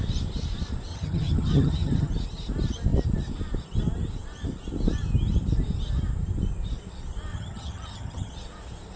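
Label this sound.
birds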